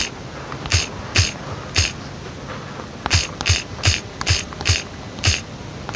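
Key taps from typing on a smartphone's touchscreen keyboard: about a dozen short clicks at an uneven typing pace, one per character keyed in.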